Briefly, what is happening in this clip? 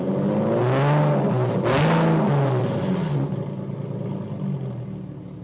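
Nissan 370Z's 3.7-litre V6 revved again and again at standstill through a loud straight-piped exhaust, each rev climbing and falling back with sharp crackles at several of the peaks.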